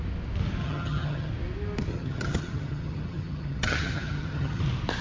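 Paddles striking a plastic pickleball during a rally: a few sharp pops, the first about one and a half seconds in, then roughly a second or so apart, each ringing briefly in a large gym hall.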